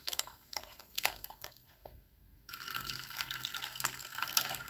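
Blended watermelon juice straining through a plastic mesh strainer into a steel bowl: scattered drips and splashes at first, then from about two and a half seconds in a steady faint hiss as a spoon works the pulp through the mesh.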